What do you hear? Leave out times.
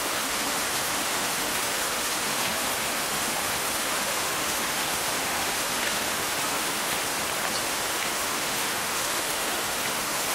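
A steady, even rain-like hiss with faint scattered ticks, unchanging throughout.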